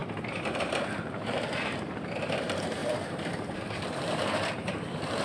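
Spinning fishing reel being cranked: a steady mechanical winding noise with faint, irregular clicks.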